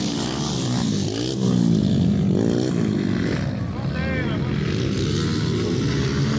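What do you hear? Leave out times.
230cc dirt bike engines running on a motocross track, the pitch rising and falling again and again as riders open and close the throttle and shift.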